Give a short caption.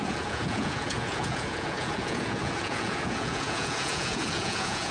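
Diesel earthmoving machinery working, its engine running under a dense, noisy clatter with many knocks.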